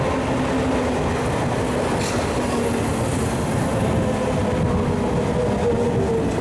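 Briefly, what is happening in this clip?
Sotetsu electric commuter train running past at close range: a steady rumble of wheels on rail, with whining tones that slide in pitch.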